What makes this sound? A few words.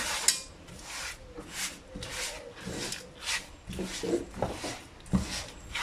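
spatula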